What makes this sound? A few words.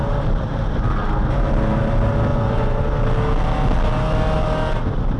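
car engine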